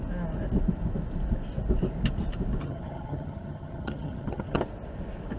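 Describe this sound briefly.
Car engine and cabin rumble as the car rolls to a stop and idles, with scattered irregular clicks and knocks inside the cabin.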